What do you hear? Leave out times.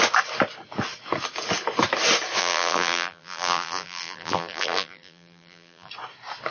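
A foam packing sheet and a cardboard box rustling, crinkling and scraping as an item is packed back into the box by hand.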